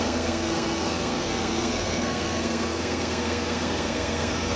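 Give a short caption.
Cessna 172 Skyhawk's piston engine and propeller running steadily in cruise flight, heard from inside the cabin, over a steady hiss.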